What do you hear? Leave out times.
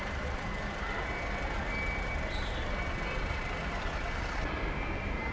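Steady street traffic noise from vehicles running along a road.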